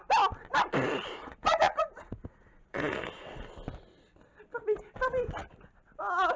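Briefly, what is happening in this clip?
Close rubbing and rustling against the microphone as a hand covers it, broken by several short, high, wavering voice-like sounds.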